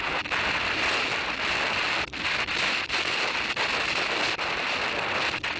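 Wind rushing hard over a bike-mounted action camera's microphone on a downhill bicycle descent, a steady loud hiss broken by a few brief dips.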